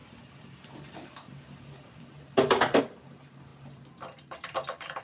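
Food frying in deep hot oil, the oil foaming up and sizzling steadily, with sharper crackling toward the end. About two and a half seconds in comes a brief loud clatter, the loudest sound.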